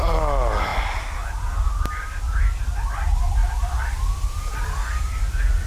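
A siren wailing, its pitch slowly rising and falling again and again, over a steady low rumble, with a single sharp click about two seconds in.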